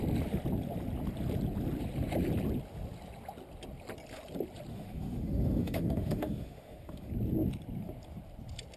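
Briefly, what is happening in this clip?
Wind buffeting the microphone and water lapping around a 10-foot Pelican kayak as it is paddled.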